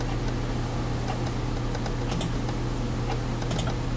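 A few faint clicks of computer controls, a pair a little past halfway and another pair near the end, over a steady low electrical hum.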